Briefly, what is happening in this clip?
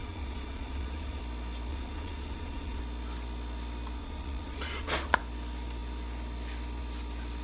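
Steady low machine hum with light wooden clicks and knocks as CNC-cut plywood box parts are handled.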